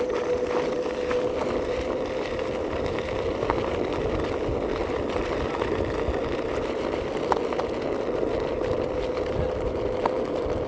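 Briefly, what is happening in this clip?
A moving vehicle's motor running steadily, its hum rising slightly in pitch, over road noise, with scattered clicks and knocks.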